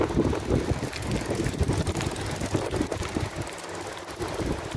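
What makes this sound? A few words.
wind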